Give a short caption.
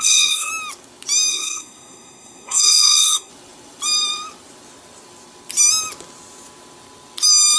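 Cat meowing over and over: about a dozen short, high-pitched meows.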